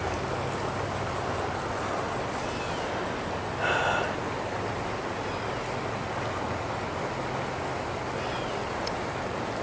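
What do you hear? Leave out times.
The White River flowing steadily.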